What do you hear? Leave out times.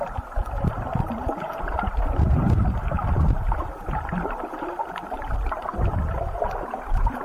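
Muffled underwater sound picked up by a submerged camera while snorkelling: water rushing and sloshing against the camera.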